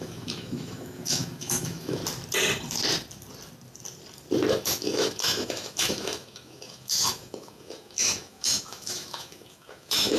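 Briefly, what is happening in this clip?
Close-up eating sounds of a man eating rice and chicken curry by hand.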